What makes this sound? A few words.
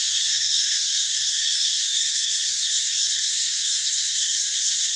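insects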